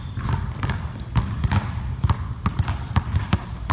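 Several basketballs being dribbled at once on a hardwood gym floor: an irregular, overlapping patter of bounces.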